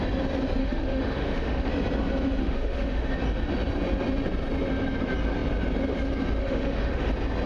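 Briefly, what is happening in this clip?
Mixed freight train's cars (gondolas, hoppers and tank cars) rolling steadily past: continuous rumble and clatter of steel wheels on rail.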